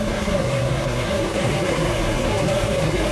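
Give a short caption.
Air fryer's fan running with a steady whir of air and one constant humming tone.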